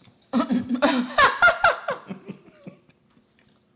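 A person laughing out loud in a burst of quick pulses. It starts about half a second in, is loudest a little after a second, and dies away by about three seconds.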